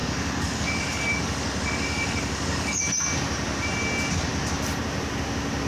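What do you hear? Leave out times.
Alexander Dennis Enviro400 double-decker bus's diesel engine running steadily as the bus drives, heard from inside on the upper deck.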